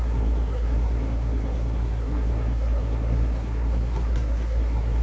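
Large electric fan running steadily: an even whoosh of air over a low motor hum.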